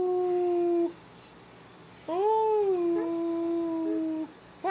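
A 12-week-old husky-type puppy howling. One long, steady howl ends about a second in, a second howl rises and then holds from a little after two seconds to about four and a half, and a short yip comes near the end.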